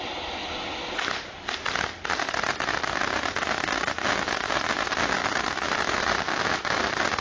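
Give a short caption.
Pyro Predator 'Maximum Velocity' firework fountain burning.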